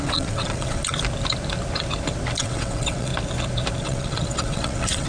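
Close-miked chewing of a French toast stick, with scattered small clicks as the mouth works.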